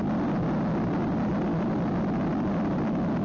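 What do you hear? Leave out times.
Steady, deep cabin noise of a Boeing 737-800 climbing out after takeoff: the drone of its CFM56 turbofan engines and the rush of air past the fuselage, heard from inside the cabin.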